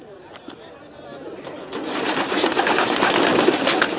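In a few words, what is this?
pigeons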